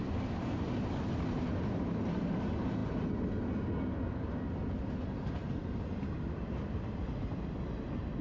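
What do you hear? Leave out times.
Freight cars of a long CSX manifest train rolling past close by: a steady rumble of steel wheels on rail, with clickety-clack as the wheels cross rail joints.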